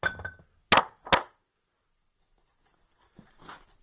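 Two sharp metal knocks about a second in: a cast iron weight knocking against the iron pole of a homemade electromagnet, which will not hold it with the power off. A short low buzz comes just before them.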